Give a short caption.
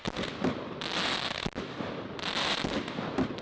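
A big firework firing: continuous dense crackling from its crackling golden bouquet, with crackling pink, blue and gold star bursts overhead.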